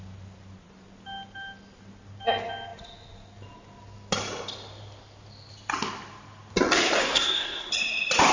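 Badminton shoes squeaking on the court mat with sharp hits and footfalls during a rally, a few squeaks at first, then a busier, louder run of squeaks and hits in the second half.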